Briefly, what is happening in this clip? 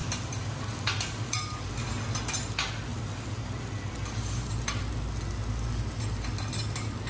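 Garlic fried rice sizzling on a steel teppanyaki griddle while two metal spatulas toss and chop it, clacking and scraping against the plate in many short, irregular strikes. A steady low hum runs underneath.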